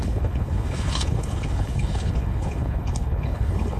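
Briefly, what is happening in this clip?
Car interior noise while driving: a steady low rumble of road and engine heard inside the cabin, with faint regular ticking and a few light clicks.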